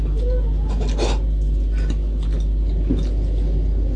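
A few faint clinks and scrapes of spoons on plates while people eat, over a steady low hum.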